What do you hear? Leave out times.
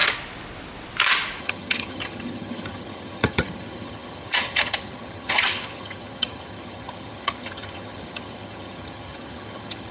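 Irregular sharp metal clicks and clacks of a lever-action rifle being handled.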